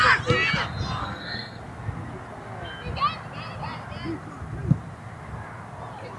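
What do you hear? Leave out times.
Distant voices of players and spectators calling across an open field, faint, over a steady rumble of wind on the microphone.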